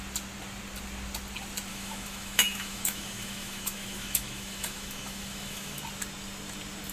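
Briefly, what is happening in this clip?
Hand eating from a steel bowl of watered rice: scattered small clicks and clinks of fingers and bangles against the steel.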